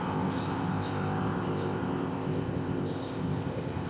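Honda Super Cub C125's single-cylinder four-stroke engine running at full throttle, a steady engine note over wind rush; about two seconds in the engine note shifts to a different pitch pattern.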